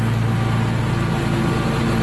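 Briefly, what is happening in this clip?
Toro zero-turn riding mower's engine running steadily with the cutting deck engaged, mowing grass, heard from the operator's seat.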